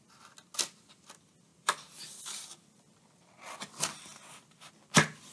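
Pages of a picture book being turned and handled: scattered taps and short paper rustles, with a sharper knock near the end.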